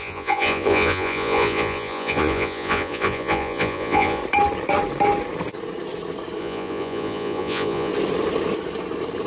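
Pork leg pieces being stirred in a hot pot. For about six seconds a ladle scrapes and knocks against the pot with short ringing clinks, and then only a steady sizzle from the pot remains.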